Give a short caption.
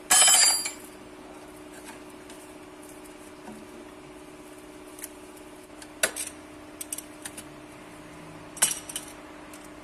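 Hand tools and bolts clinking against the metal timing-belt end of a car engine as its cover is unbolted: a few sharp clinks.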